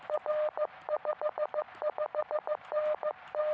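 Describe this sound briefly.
Morse code from a truSDX QRP transceiver.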